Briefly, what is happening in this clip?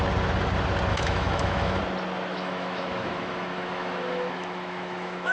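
A car driving in.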